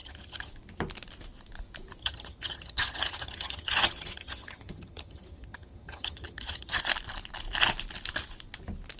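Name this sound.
card pack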